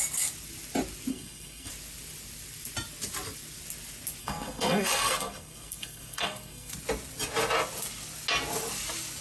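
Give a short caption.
Metal spatula and scraper scraping and clanking on a Steelmade USA steel flat-top griddle as cooked chicken is scooped up, over a faint steady sizzle. There are scattered scrapes and sharp clanks.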